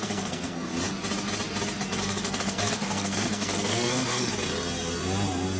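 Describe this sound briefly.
Engine of a customised Vespa scooter running and being revved as it pulls away, its note rising and falling with the throttle.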